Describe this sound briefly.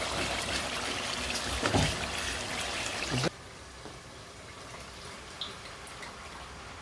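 Tomato and pepper stew sizzling in a pot as it is stirred with a wooden spoon.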